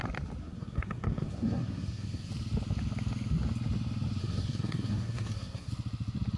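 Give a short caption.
Small off-road vehicle engine running.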